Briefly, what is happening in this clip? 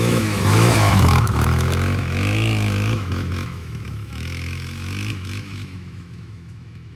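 Kawasaki ATV engine running steadily under way, with some rattle.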